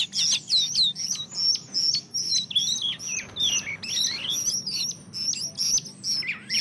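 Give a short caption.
Caged starlings, a finch-billed myna (jalak rio-rio) and a jalak kapas, singing nonstop: a continuous stream of rapid high chirps, squeaky notes and short sliding whistles.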